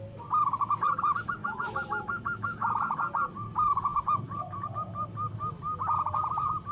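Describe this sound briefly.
Zebra dove (perkutut) cooing: phrase after phrase of rapid, stuttering notes, repeated almost without break.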